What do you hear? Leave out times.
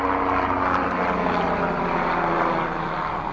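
A low-flying aircraft passing over.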